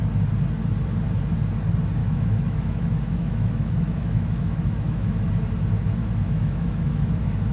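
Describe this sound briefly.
Steady low background rumble throughout.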